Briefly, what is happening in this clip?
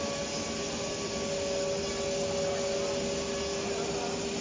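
Factory machinery running with a steady hum made of a few held tones over a low rumble.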